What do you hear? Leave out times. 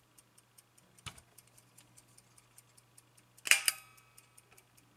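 AChS-1M Soviet aircraft cockpit clock ticking faintly and steadily, while its chronograph push-buttons are pressed with sharp, briefly ringing clicks.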